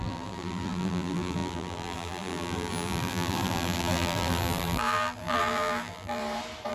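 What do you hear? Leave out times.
Fire engine's air horn blasting a few times.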